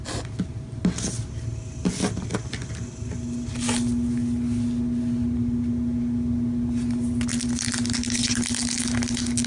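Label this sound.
booster pack wrapper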